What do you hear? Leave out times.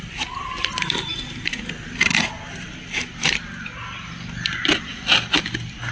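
A small knife slitting and scraping through packing tape on a cardboard parcel, with scattered clicks and crackles as the taped box is handled.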